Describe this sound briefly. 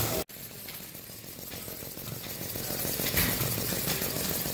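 A model flat-six high-speed steam engine running with a steady hum.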